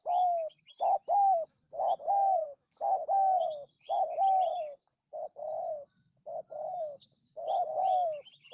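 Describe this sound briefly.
Spotted dove cooing in short phrases of two or three coos.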